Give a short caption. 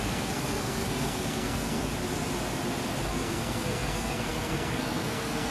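Steady noise of a Seoul Line 4 subway train standing at the platform with its doors open: a constant whir of its air conditioning and onboard equipment.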